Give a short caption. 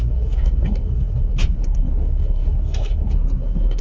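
Double-decker bus driving along, heard from the upper deck: a steady low engine and road drone with frequent light rattles and clicks from the bus body and fittings.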